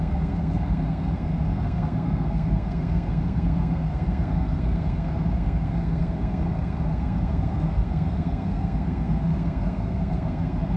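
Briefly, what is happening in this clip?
Cabin noise of an airliner taxiing: a steady low rumble and drone from the jet engines at taxi power, heard inside the cabin by the wing.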